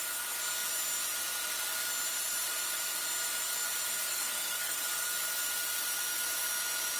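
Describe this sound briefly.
DeWalt 611 router on a Lowrider 2 CNC running steadily with a 1/8-inch end mill, cutting through 5 mm plywood as the gantry moves, with the dust extraction running. A constant high whine and rush of air, unbroken throughout.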